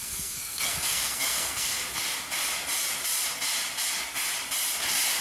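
Steam locomotive D 16 hissing steam. After about a second the hiss pulses evenly, about three beats a second.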